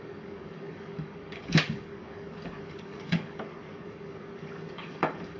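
A border collie and a cat play-fighting on a tile floor: about five sharp knocks and snaps from paws and jaws, the loudest about one and a half seconds in, over a steady low hum.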